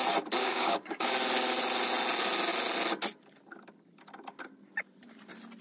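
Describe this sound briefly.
Cordless impact wrench hammering on a rusted shock-absorber mounting bolt of a 1965 VW Beetle's rear suspension, to break the seized fastener loose. It goes in bursts: a first run, a couple of quick blips.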